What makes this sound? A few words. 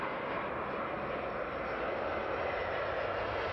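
airliner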